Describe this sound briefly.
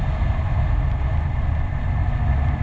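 Kymco Citycom S 300i scooter's single-cylinder engine running steadily at cruising speed, with low rushing road and wind noise. The engine note holds steady and shifts only slightly in pitch as the speed changes.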